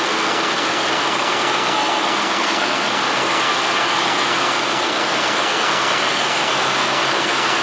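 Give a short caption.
Ship's engine-room machinery running: a loud, steady din of engines, pumps and fans, with several steady humming tones and a high hiss above them.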